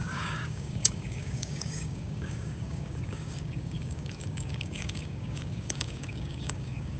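Steady low outdoor rumble with a few scattered sharp clicks, the loudest about half a second in.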